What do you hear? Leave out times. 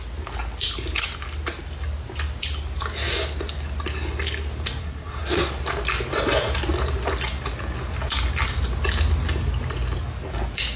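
Chewing and lip smacking while eating chili-oil malatang with chopsticks: irregular wet smacks and clicks that keep coming throughout.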